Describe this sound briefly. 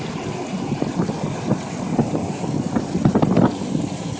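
Moving car's steady road and wind noise, heard with the phone at the side window.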